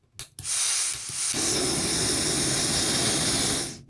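Remote-canister camping gas stove being lit: a short click, then a loud, steady hiss of butane-propane gas flowing from the burner, and about a second and a half in the flame catches and the burner runs with a rougher low roar under the hiss.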